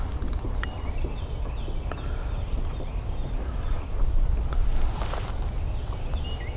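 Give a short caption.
Outdoor lakeside ambience: a steady low wind rumble on the microphone.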